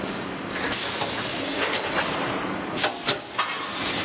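Sleeve shrink wrapping machine on a welding coil packing line running, a steady machine noise and hum. Starting about half a second in, a series of sharp mechanical clacks breaks through it.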